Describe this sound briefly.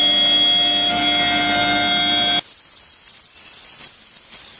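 DIY CNC router running a cut, with a steady whine of several tones from the machine.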